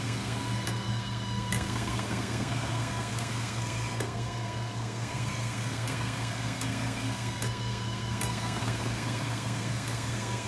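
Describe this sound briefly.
Océ Arizona 480 GT UV flatbed printer running while printing: a steady low hum with a faint high tone.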